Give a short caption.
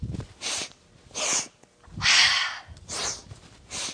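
A woman doing a fast breathing exercise.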